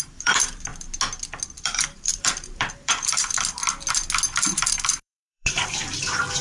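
Steel spoon stirring curd and ground spices in a glass bowl, clinking and scraping against the glass in quick repeated strokes. After a brief cut near the end, a steady hiss takes over.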